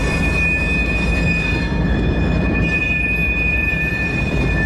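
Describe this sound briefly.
Freight train rolling past: low rumble of a GE ES40DC diesel locomotive and its wheels on the rails, with a steady high-pitched wheel squeal, two shrill tones held throughout.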